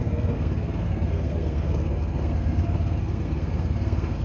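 An engine idling steadily: a low, even rumble.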